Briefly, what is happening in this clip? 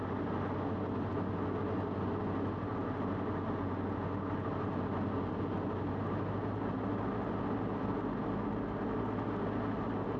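Cessna 150's Continental O-200 four-cylinder engine and propeller droning steadily, mixed with rushing airflow noise, as the light aircraft descends on approach to land.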